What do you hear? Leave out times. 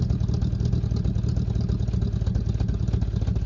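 A 1974 Ford F-250's 4.9-litre (300 cu in) inline-six is cold-started in about 20-degree cold, heard at the tailpipe.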